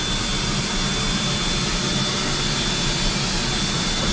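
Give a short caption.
Black Hills Central Railroad steam locomotive No. 108 standing with steam up, giving a steady loud hiss of escaping steam with a thin high whine held over it.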